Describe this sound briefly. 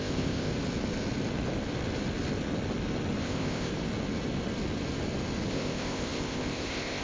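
TVS Apache RR 310's single-cylinder engine under full-throttle acceleration from a standing launch in track mode. The revs sag as the clutch bites.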